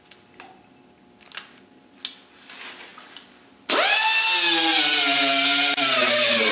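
A few faint clicks, then about four seconds in an air-powered right-angle die grinder with a small abrasive disc starts abruptly: a loud high whine that drops in pitch as the disc bears on the steel. It is grinding down and blending the welded seam of a new quarter panel.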